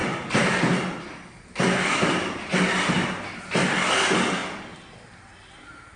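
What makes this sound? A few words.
ride-on toy motorcycle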